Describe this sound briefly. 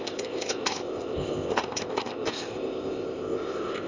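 PT-1 petrol camping stove burning with a steady rushing noise that starts suddenly as the burner is lit. The stove is still warming its own tank, so the burn is not yet at full strength. Scattered clinks of a metal spoon and pot over it.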